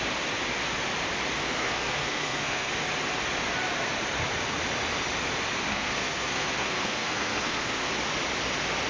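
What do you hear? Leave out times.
Large CNC roll-turning lathe running as it cuts a steel roll: a steady, even hiss of machine and cutting noise with no distinct rhythm or breaks.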